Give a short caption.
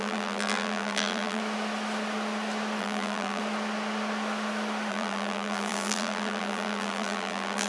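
Steady low hum of a running machine.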